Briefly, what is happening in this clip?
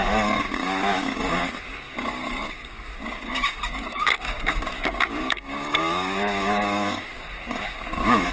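Dirt bike engine revving up and down through the gears under hard acceleration and backing off, heard from on the bike itself.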